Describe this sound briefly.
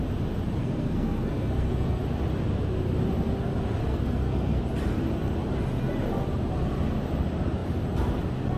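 Steady low mechanical rumble of running escalator and cable car station machinery, with a few faint clicks.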